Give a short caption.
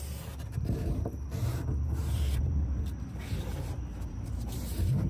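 A metal part of a VW TDI vacuum pump being hand-sanded flat on sandpaper to remove scratches.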